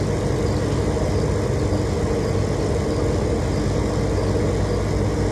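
Steady hum and rush of the cooking pot on the stove, with the chicken simmering in its own juices in the open pot.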